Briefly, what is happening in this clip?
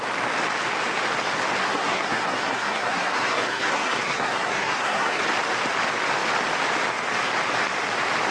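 Steady applause, an even clapping noise, on an old radio transcription-disc recording.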